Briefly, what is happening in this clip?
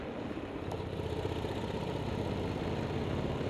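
Motorcycle engine pulling uphill under a steady rushing noise.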